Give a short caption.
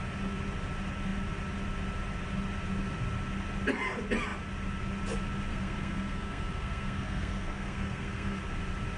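Steady background hum and hiss of a recording setup.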